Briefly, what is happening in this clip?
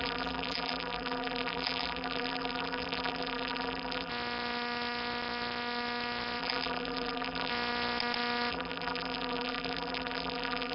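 Steady electrical hum picked up by a computer recording setup. Sharp computer-mouse clicks sound about twenty times across it, many as quick double-clicks.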